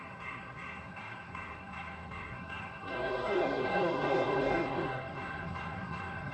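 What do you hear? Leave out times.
Canadian Pacific diesel locomotive air horn sounding two long chord blasts, with the low rumble of the approaching locomotives beneath.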